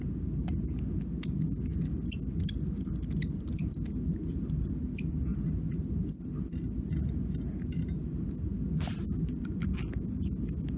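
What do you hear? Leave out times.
Small sharp clicks and ticks of metal rollerball pen parts being handled and fitted together by hand: refill, spring, tip and fittings tapping and threading into place.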